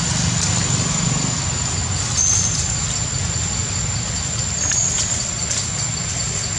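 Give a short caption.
Outdoor forest ambience: a steady low rumble under a thin continuous high tone, with a few faint clicks and two brief high chirps.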